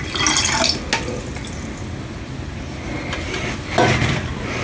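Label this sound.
pouring liquid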